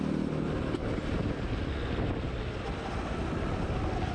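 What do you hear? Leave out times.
Go-kart engine heard from the driver's seat, running hard through a lap.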